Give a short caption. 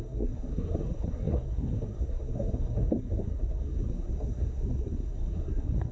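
Wind buffeting the microphone over water slapping against a fishing kayak's hull, a steady low rush.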